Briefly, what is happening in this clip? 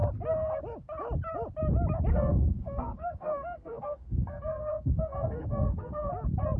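A pack of beagles baying in full cry, several voices overlapping without a break as the hounds run a scent trail. Wind rumbles on the microphone underneath.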